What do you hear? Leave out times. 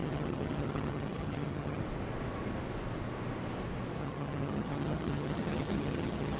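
Rough surf breaking and splashing against the inlet's rock and concrete jetty, with wind buffeting the microphone.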